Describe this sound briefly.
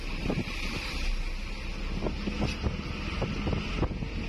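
Noise inside a vehicle's cabin while it drives slowly: a steady engine and road rumble with some wind.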